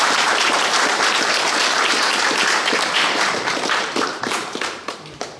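Applause: a group of people clapping, dense at first, then thinning to scattered claps and dying away about four and a half seconds in.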